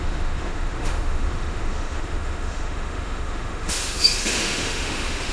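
Bus engine and road rumble heard from the driver's cab while under way, a steady low drone. About two thirds of the way through, a steady hiss starts suddenly on top of it.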